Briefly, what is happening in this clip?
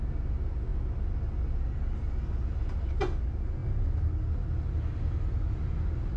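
Vehicle driving in city traffic.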